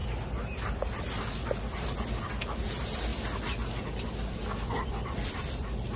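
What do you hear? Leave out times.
Two Rottweilers pawing and nosing rocks across loose pea gravel, the gravel scraping and crunching in repeated bursts, with the dogs' low grumbling and whining as they play.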